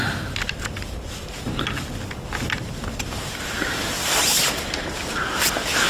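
Handling noise from an Umarex HDX .68 pump-action air shotgun: scattered small clicks and knocks from its parts, with a longer sliding rub about four seconds in.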